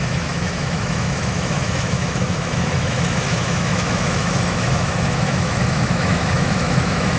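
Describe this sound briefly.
Combine harvester's engine running steadily at work in a rice field, growing gradually louder over the stretch.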